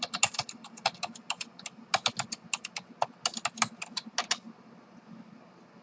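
Typing on a computer keyboard: a quick, uneven run of key clicks, as a username and password are entered, that stops about four and a half seconds in.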